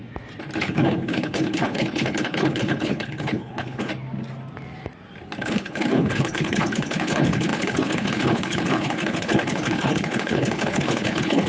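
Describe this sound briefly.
Sewing machine stitching in a fast, even clatter of needle strokes.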